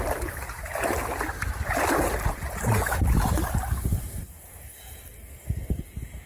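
Legs wading through knee-deep floodwater, sloshing and swishing with each stride, about one stride a second. The sloshing fades about four seconds in, leaving a quieter stretch with a few faint clicks.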